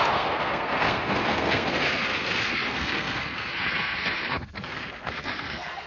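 Wind buffeting the microphone of a phone carried on a moving motorcycle, a dense rushing noise over the bike's running and road noise. It gradually fades toward the end, with a brief drop about three-quarters of the way through.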